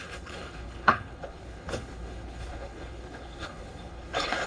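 Handling noises from setting up a sliding miter saw, with the saw not running: a sharp click about a second in, a fainter click about a second later, and a short scraping rustle near the end, over a low steady rumble.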